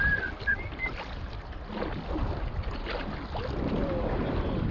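Kayak paddle strokes dipping and splashing in the water, with wind buffeting the microphone. A few whistled notes are heard in the first second.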